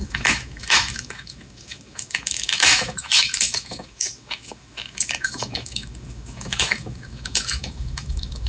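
Close-up eating sounds: chewing and wet mouth noises, with a scatter of sharp cracks and snaps as a cooked lobster tail shell is pulled apart by hand, the loudest about two and a half seconds in.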